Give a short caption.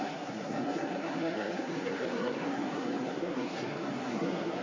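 A field of winged dirt-track sprint cars racing, their V8 engines running at full throttle in a constant layered drone that rises and falls in pitch as drivers get on and off the throttle through the turns.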